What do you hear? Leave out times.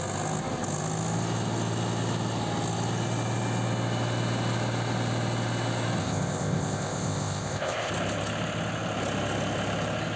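Mahindra 265 DI tractor's diesel engine running hard as it tries to pull a loaded trolley out of mud.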